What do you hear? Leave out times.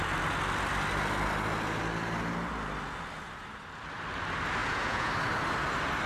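Road traffic noise: a steady rush of passing vehicles and tyres.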